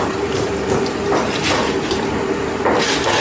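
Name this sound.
knocking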